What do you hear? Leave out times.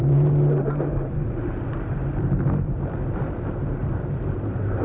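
Mitsubishi Lancer Evolution's turbocharged four-cylinder engine heard from inside the cabin while driving. Its pitch climbs and drops again and again as the throttle and gears change.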